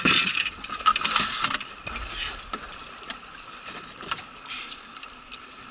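Small clicks, knocks and rattles of fishing tackle being handled in an inflatable boat. They are densest in the first two seconds and sparse after that, over a steady hiss.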